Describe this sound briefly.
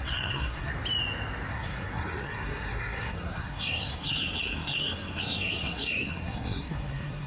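Outdoor ambience: small birds chirping in short calls and quick runs, over a steady low background rumble.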